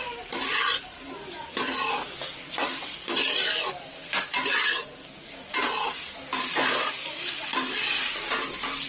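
Long metal spoon stirring and scraping vegetable macaroni in a steel wok, clanking against the pan about once a second, with the food frying.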